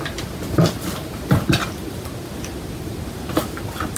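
A few light knocks and clicks from a cardboard box and paper sheets being handled and set down. The loudest is about a second in, then two close together around a second and a half, with fainter ones near the end.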